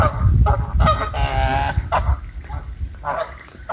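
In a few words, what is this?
goose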